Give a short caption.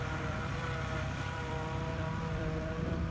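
Massey Ferguson tractor engines and a JF trailed forage harvester running steadily, with a steady machine hum, as chopped grass is blown into a silage trailer.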